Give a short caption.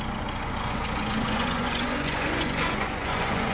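Backhoe loader's diesel engine running as the machine drives close past, carrying a loaded pallet on its front forks.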